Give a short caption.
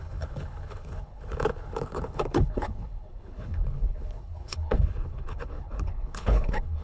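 A small blade scraping old wall covering off a wooden wall panel, in short irregular scrapes with a few sharp clicks and knocks in between.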